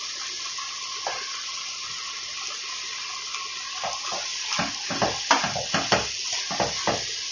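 Vegetables sizzling in a pan over a high flame, a steady hiss. About halfway through, a wooden spatula starts scraping and knocking against the pan and plate in quick irregular strokes as cooked rice is spooned in and stirred.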